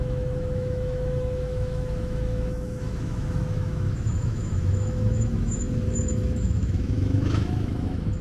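City street traffic rumbling steadily, with a steady hum beneath it and a brief click about seven and a half seconds in.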